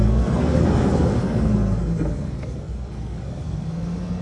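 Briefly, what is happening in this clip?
Shuttle bus engine idling with a steady low hum.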